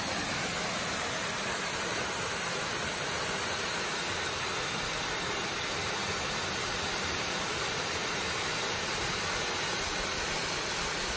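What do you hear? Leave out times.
Steady rushing of a waterfall pouring into a pool.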